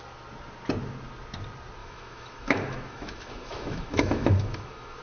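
Four dull knocks and clunks of heavy metal parts being handled and set down during differential setup, over a steady low shop hum.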